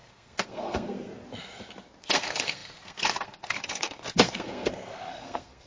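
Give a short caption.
Kitchen utensils and a pan clattering and scraping.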